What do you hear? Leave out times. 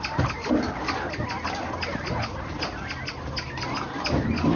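Many caged poultry calling and clucking together in a hatchery barn, with a few longer falling calls and scattered clicks and knocks of cage wire and equipment.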